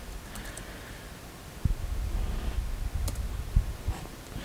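Scattered soft clicks and light desk knocks from study materials being handled, with a sharper click a little past two and a half seconds in and low thumps about one and a half and three and a half seconds in.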